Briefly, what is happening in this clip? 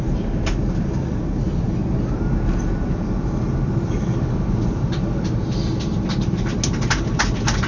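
Airliner cabin noise during landing rollout.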